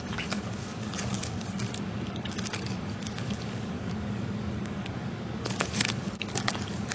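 Hands handling a small squeeze ball and its paper tag close to the microphone: faint rustling, crinkling and light taps, with one sharper click about six seconds in, over a low steady hum.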